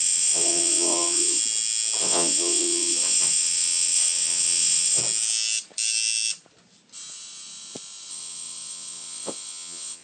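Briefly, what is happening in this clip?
Electric tattoo machine buzzing in a steady, high-pitched drone as the needle inks a forearm tattoo.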